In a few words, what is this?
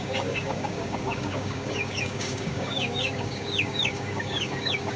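rooster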